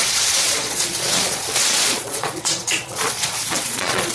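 Thin plastic carrier bag rustling and crinkling as a hand rummages through it, with sharper crackles about one and a half and three and a half seconds in.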